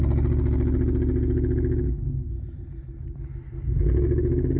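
Pickup truck engine revving hard under load while a snow-stuck truck is pulled out on a tow strap. It runs loud for about two seconds, eases off, then rises again near the end.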